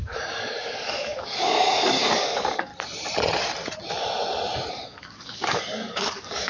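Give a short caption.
Water swishing and sloshing in a plastic gold pan as it is swirled, in irregular bursts with a few light clicks from the pan being handled.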